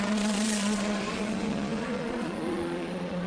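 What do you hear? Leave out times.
DTM touring cars' 4-litre V8 racing engines passing close by at racing speed, one after another. The engine notes step in pitch as each car goes through, with a few loud surges as the nearest cars sweep past.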